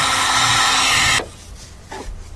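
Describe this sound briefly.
Electric heat gun blowing, shrinking heat-shrink tubing over a freshly soldered wire joint.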